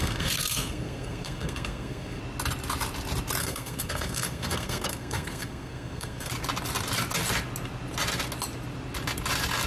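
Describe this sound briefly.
Scattered light clicks and taps of chopsticks and metal tongs on bread and an air-fryer wire rack.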